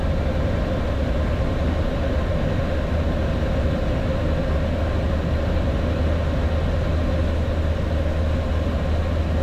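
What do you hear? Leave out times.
Steady flight-deck noise of a Boeing 737-800 climbing after takeoff: a constant low hum with air rush and a steady mid tone.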